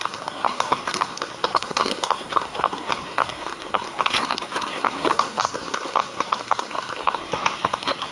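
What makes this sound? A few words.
horse hooves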